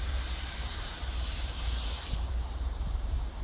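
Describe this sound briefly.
Narrow-gauge steam locomotive letting off steam.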